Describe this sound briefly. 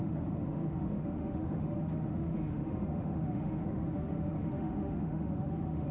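Steady cabin noise of a Boeing 767-300ER in cruise: an even rush of air with the drone of its General Electric CF6 engines, holding a few steady tones.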